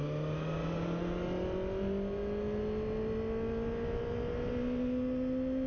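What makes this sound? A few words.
motorcycle engine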